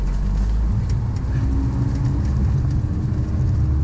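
A car engine running steadily, heard from inside the cab as a deep, even rumble with a faint hum above it; the rumble turns rougher about a second in.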